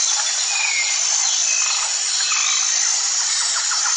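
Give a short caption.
Natural outdoor ambience of birds and insects.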